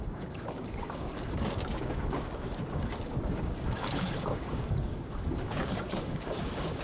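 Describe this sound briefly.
Wind buffeting the microphone over the wash of waves around a small drifting boat.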